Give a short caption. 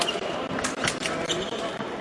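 Indistinct background voices in a sports hall, with scattered sharp clicks and short squeaks from fencers moving on the piste between touches.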